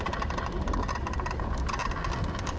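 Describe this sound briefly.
Bird electric scooter ridden over brick paving: a steady rumble with constant clattering and rattling as the small wheels run over the joints, and a steady whine.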